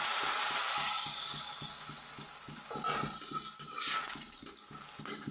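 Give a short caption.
Banana malpua batter frying in hot oil.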